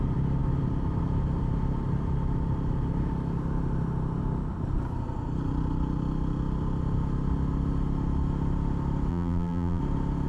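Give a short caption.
Yamaha WR250R's single-cylinder four-stroke engine running at a steady cruise, picked up by a helmet-mounted microphone.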